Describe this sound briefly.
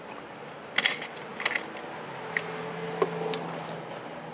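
Irregular light metallic clicks and clinks of a bolt and spacer knocking against a stainless steel exhaust bracket as they are worked into place by hand.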